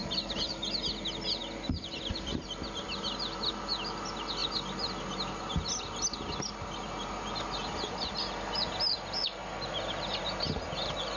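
A batch of newly hatched chicks peeping without pause: many high, short, falling cheeps overlapping. There are a few brief knocks, one about one and a half seconds in and one near the middle.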